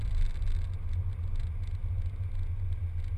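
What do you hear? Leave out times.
Wind and road rumble on a GoPro mounted outside on a moving car's hood.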